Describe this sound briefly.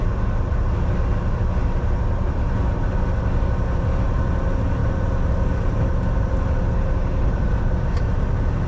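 Semi truck driving at a steady speed.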